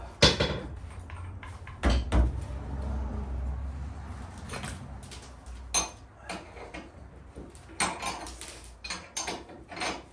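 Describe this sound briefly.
Taking off a rear lower suspension link.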